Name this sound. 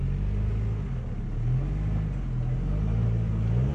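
car engine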